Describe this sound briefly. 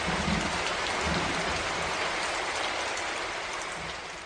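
Steady rain with a clap of thunder.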